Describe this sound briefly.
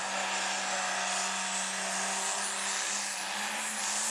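Heavy super stock pulling tractor engine running flat out under the load of the sled.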